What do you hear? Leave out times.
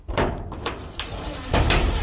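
Thin corrugated steel shed wall sheets being handled and lined up.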